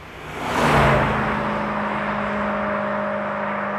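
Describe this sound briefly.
BMW E92 M3's S65 V8 through an M Performance exhaust, driving past.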